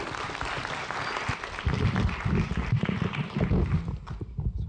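Audience applauding, dying away about four seconds in, with a few low thumps and bumps through the second half.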